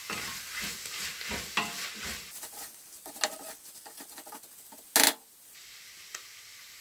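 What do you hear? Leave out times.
Sliced onions, mint and coriander sizzling in oil in an open pressure cooker.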